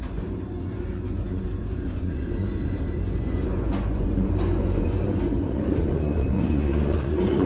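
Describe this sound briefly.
Freight cars rolling past on the track: a steady rumble of steel wheels on rail, with wheels squealing now and then in short high tones.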